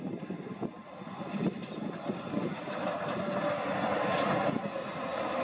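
Heavy diesel earthmoving machines working: a crawler bulldozer's steel tracks clank and squeal over its running engine. In the second half a steadier whine builds and grows louder.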